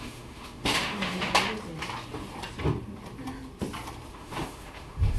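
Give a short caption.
Room noise of a quiet classroom during seatwork: scattered small clicks, knocks and shuffles.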